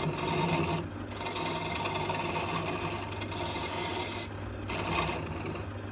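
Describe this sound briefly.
Roughing gouge cutting a wooden blank spinning on a wood lathe at low speed, about 600 RPM: a rasping, scraping cut that swells and eases as the tool bites. A steady low hum from the running lathe sits underneath.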